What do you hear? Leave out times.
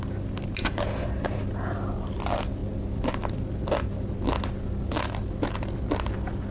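Close-up eating: biting and chewing crisp raw lettuce and cabbage leaves with spicy instant noodles, many sharp crunches one after another, over a steady low hum.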